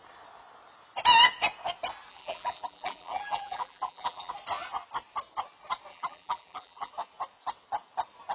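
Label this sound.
chicken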